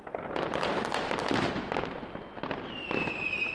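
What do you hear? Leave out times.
Many fireworks going off at once.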